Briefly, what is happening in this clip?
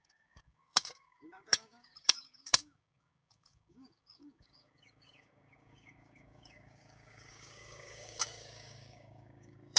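Small catch dropped by hand into an empty metal bucket, each piece landing with a sharp clink on the bucket's bottom. The clinks come one by one, in short groups.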